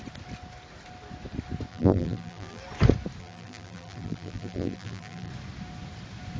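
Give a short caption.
Wind buffeting the microphone in a low, uneven rumble.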